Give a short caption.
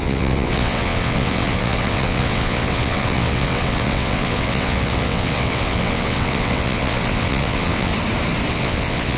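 Floodwater rushing through the open spillway gates of a dam and churning below them: a loud, steady, unbroken rush of water.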